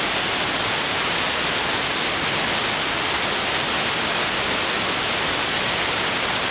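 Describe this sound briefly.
Air rushing past a camera mounted on the wing of an L-39 Albatros jet in flight: a loud, steady hiss with no distinct engine tone standing out.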